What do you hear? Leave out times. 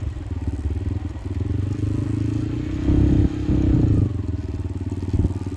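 Motorcycle engine running as the bike travels along a dirt road, over a steady low rumble.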